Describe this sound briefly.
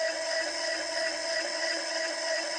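Milling machine table driven by a small electric motor, traversing the vise past a dial indicator while it is trammed.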